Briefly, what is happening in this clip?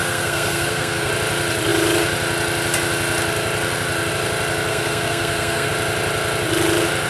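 Small engine on an ATV-mounted Jussi 400 hydraulic grapple crane running steadily while the crane works. Its note shifts briefly several times as the hydraulics take load.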